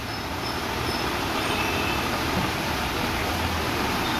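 Steady background rumble of road traffic.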